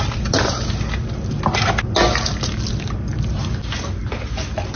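Metal spoon stirring raw ground meat in a stainless steel bowl: soft squishing with a few sharp clinks of spoon against bowl, the loudest about two seconds in.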